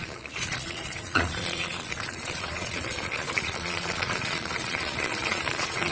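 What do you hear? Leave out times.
Cauliflower curry gravy simmering in a non-stick karahi: a steady, soft bubbling and popping.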